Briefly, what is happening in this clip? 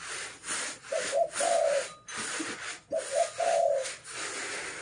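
Unhusked rice grain rustling on woven bamboo winnowing trays, a steady hiss as the grain is tossed and shaken.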